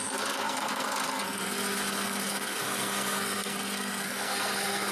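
Metal lathe running with its cutting tool machining a spinning metal axle piece: a steady hum under a rough, hissing cutting noise.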